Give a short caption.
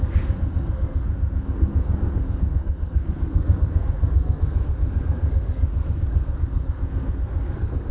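Steady low rumble and hum of a standing passenger train, its diesel locomotive idling.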